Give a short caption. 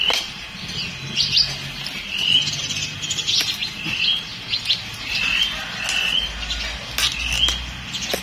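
Young bamboo side shoots snapped off by hand, each break a sharp pop at irregular intervals.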